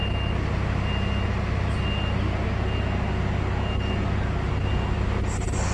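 Railway platform ambience: a steady low hum with a faint, short high beep repeating about once a second. A short burst of hiss comes near the end.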